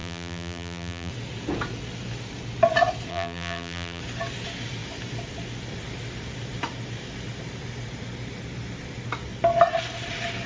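Wooden spatula scraping and scooping broccoli and onion out of a frying pan over a steady sizzle, with short knocks and scrapes of the spatula against the pan, the loudest about two and a half seconds in and again about nine and a half seconds in.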